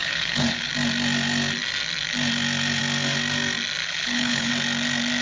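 Corded electric coating-removal tool running steadily while stripping Tectyl underbody coating from the van's floor pan, with a high steady whine; a lower buzz comes in three times, each for a second or more.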